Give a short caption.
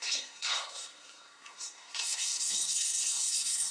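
A brush scrubbing a Damascus steel blade under water in an enamel bucket.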